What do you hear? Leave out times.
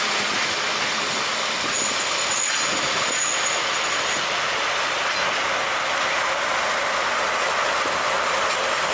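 DE10 diesel-hydraulic locomotive running past at low speed.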